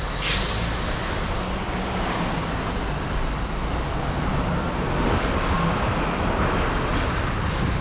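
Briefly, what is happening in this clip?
Wind buffeting an action camera mounted on the outside of a moving car, over a steady rumble of tyre and road noise.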